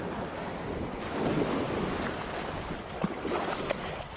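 Small surf waves breaking and washing up over the sand at the water's edge, one wash swelling up about a second in, with wind buffeting the microphone.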